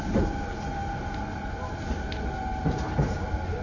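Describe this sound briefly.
Inside a moving electric commuter train: a steady low rumble with irregular clacks and knocks of the wheels over the rail joints, and faint steady whining tones over it.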